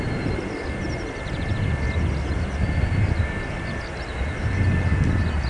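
Twin J79 turbojet engines of an F-4EJ Kai Phantom II running at low power on the ground, a low rumble under a steady high turbine whine, swelling and easing a little twice. Small birds chirp faintly over it.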